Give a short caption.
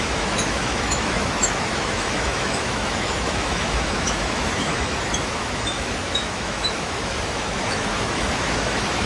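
Waterfall cascading over rocks: a steady, even rush of falling water.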